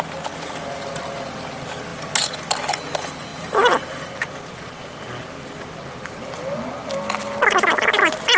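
An animal calling: one short call about three and a half seconds in, then a louder run of calls near the end, with a few faint taps before them.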